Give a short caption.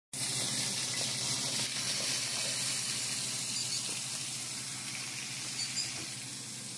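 Sliced beef searing in a hot pot.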